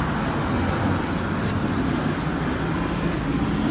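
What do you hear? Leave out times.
Motor and propeller of a radio-controlled paramotor (an Oxy 1.0 single-skin paraglider wing) in flight: a steady high whine that wavers in pitch, over a low rumble.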